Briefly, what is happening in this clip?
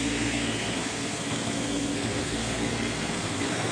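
A car engine idling steadily.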